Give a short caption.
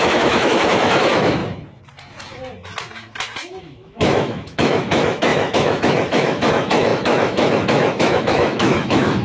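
Rifles fired into the air in rapid succession.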